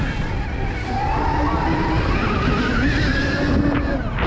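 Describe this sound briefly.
Stark Varg electric motocross bike's motor whining at speed, its pitch rising and falling as the throttle changes, over heavy wind noise on the microphone.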